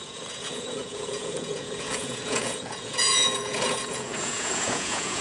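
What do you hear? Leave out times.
Electric interurban train rolling past close by.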